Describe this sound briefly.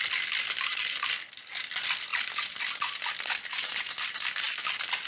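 Ice rattling inside a 700 ml stainless steel cocktail shaker being shaken hard.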